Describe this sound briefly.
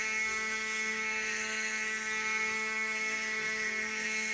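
Thunder Tiger Raptor 30 nitro RC helicopter's two-stroke glow engine and rotor head running steadily as it hovers a foot or two off the grass, giving a loud, high, even whine that holds one pitch throughout.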